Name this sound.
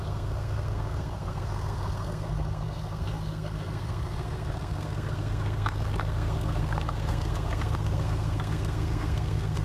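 vehicle engine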